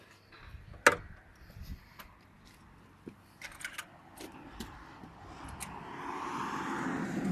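Clicks and knocks from handling the wire feeder and torch connector of a CO2 MIG welder, with one sharp knock about a second in. In the second half a passing vehicle swells up and fades.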